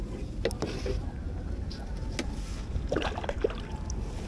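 A few sharp clicks and knocks from fishing gear being handled on a wooden boat, with several in quick succession about three seconds in, over a low steady rumble.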